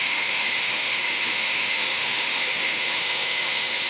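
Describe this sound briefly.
Sawmill saw machine running steadily, a loud even hum with a strong hiss over it.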